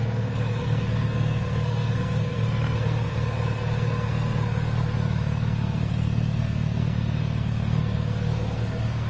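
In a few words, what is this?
motorcycle engine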